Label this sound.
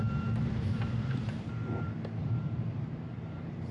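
garbage truck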